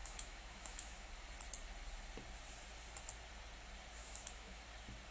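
Clicks of a computer mouse button, mostly in quick pairs like double-clicks, about six pairs roughly a second apart, over a faint steady hiss.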